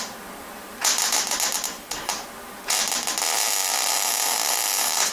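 MIG welder arc crackling on thin floor-pan sheet steel in three runs: a brief one at the start, a choppy one of about a second near half a second in, and a steadier run of about two and a half seconds from two and a half seconds in. These are short stitch welds laid a little at a time on a patch over rusted, thin metal, with the welder's voltage turned way down.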